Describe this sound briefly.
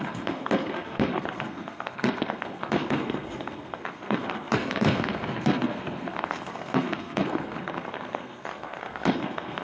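Aerial fireworks bursting overhead in quick, irregular succession.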